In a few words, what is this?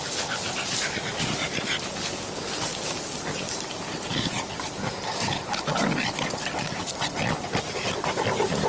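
dog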